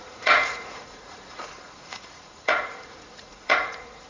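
Three sharp metal-on-metal knocks, each with a short ringing tail: one about half a second in, then two more a second apart later on, as a tool works at a stuck camshaft in a Honda R18A 1.8 cylinder head.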